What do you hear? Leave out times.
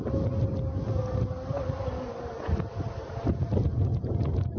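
Wind buffeting a compact camera's built-in microphone, a gusty low rumble.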